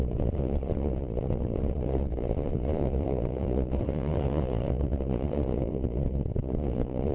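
Wind rushing steadily over the microphone of a paraglider pilot's camera in flight.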